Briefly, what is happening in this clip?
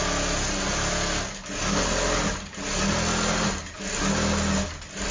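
Industrial sewing machine stitching a fabric seam in about seven short runs, stopping briefly between them as the cloth is guided and repositioned.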